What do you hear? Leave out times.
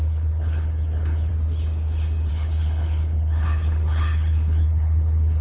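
Insects, crickets or similar, chirring steadily in a high band over a steady low rumble.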